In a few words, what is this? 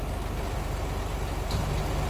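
track loader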